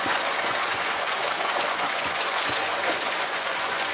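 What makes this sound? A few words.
splashing water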